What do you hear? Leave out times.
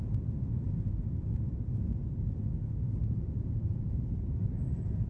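Steady low rumble of a Boeing 737-900ER's cabin during the climb after takeoff, heard from a window seat behind the wing: the CFM56-7B turbofans running at climb power, with airflow noise over the fuselage.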